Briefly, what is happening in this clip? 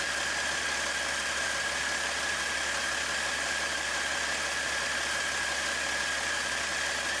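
Caterpillar C12 inline-six diesel engine running steadily at an even speed, with a steady high whine on top.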